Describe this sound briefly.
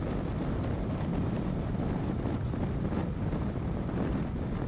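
Wind buffeting the microphone over the steady engine and road noise of a pickup-truck taxi, heard from its open rear bed as it drives.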